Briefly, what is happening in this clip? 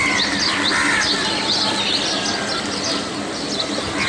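Many small birds chirping rapidly and continuously, a dense chatter of short high calls, with a faint low steady hum beneath.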